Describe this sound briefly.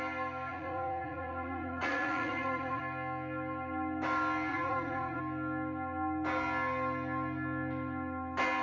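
Large Taylor-cast church bell.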